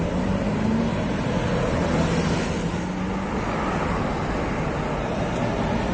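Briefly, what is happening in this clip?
Steady road traffic noise from a stream of cars and SUVs driving past.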